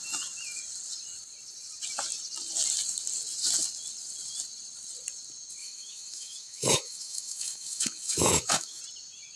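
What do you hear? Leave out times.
Weeds being pulled up by hand: scattered rustling and crackling of leaves and stems, with a few sharper snaps and knocks. Insects are buzzing steadily throughout.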